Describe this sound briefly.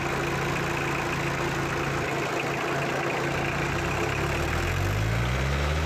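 Toyota 2C four-cylinder diesel engine running while its injection pump timing is being adjusted.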